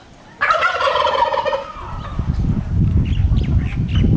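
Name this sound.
turkey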